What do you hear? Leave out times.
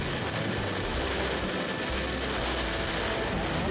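Small model-jet turbine engine (KingTech 170) on a radio-controlled BAE Hawk.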